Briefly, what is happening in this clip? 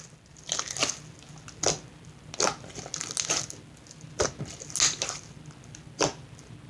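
Hands squeezing, pulling and pressing a stiff, overactivated slime, which gives a wet crackle broken by about six sharp clicking pops. The slime tears rather than stretching.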